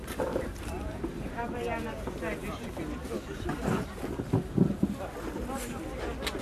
Old open market, Bałuty, Łódź, Poland
binaural walk-through of the old open market in Baluty. Made during a sound workshop organized by the Museum Sztuki of Lodz.